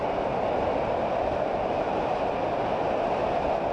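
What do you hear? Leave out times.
Steady, loud rush of wind over a wing-mounted GoPro on a hang glider in flight, the airflow unbroken and unchanging.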